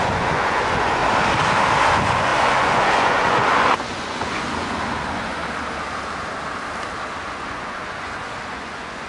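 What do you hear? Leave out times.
Road traffic.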